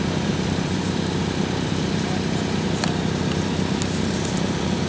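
A small engine running steadily: an unbroken low hum made of several evenly spaced tones, with a few faint clicks about midway.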